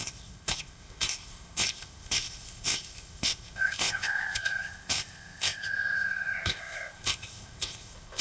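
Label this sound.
hoe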